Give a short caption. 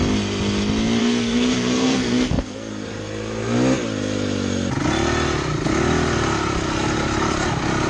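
Dirt bike engine heard from on board, revving up and down as it rides the trail.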